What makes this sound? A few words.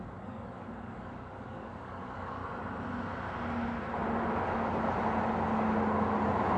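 car door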